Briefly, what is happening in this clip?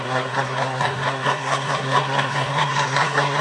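Super stock pulling tractor's turbocharged diesel engine, held at a steady, pulsing rev while hooked to the sled.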